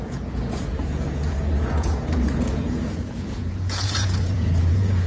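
A few light metallic clinks and clatters of small metal parts being handled on a workbench, the loudest cluster about three and a half seconds in, over a steady low hum.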